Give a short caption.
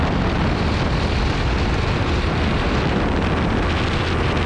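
Racing kart engine running hard at race pace, its note rising and falling as the kart accelerates and slows through corners, with wind on the microphone.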